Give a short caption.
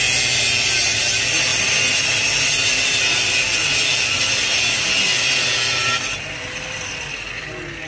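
Angle grinder cutting metal, a steady high-pitched grinding hiss.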